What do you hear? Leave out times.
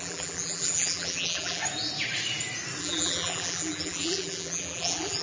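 Birds calling: a busy run of short high chirps and sweeping notes.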